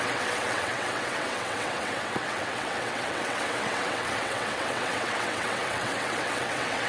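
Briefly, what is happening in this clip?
Heavy rain falling steadily, a dense, even hiss.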